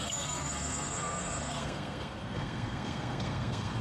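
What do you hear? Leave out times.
Passenger trains moving through the station.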